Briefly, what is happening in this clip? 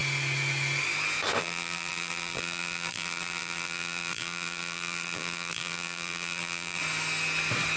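Flex-shaft rotary tool running steadily at speed with a bamboo skewer in its chuck, giving a steady high whine over a low hum.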